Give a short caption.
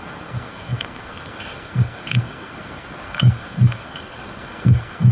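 Nakamichi SoundSpace 5 speakers playing the opening of a CD track.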